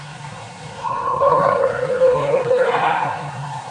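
A recorded long wailing vocalization, which the presenter takes for a Sasquatch calling at a distance, played back over a lecture-hall sound system. It starts about a second in and is held for about two and a half seconds, its pitch falling slightly before it swells once more near the end.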